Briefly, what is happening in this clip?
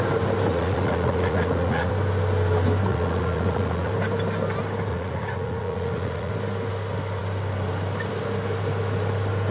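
Komatsu D31P crawler bulldozer's diesel engine running steadily under load as it pushes soil with its blade, with clanking from its steel tracks.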